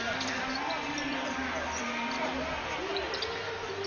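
Live game sound from a basketball arena: a ball being dribbled on the hardwood court, with a steady murmur of voices from the crowd and players.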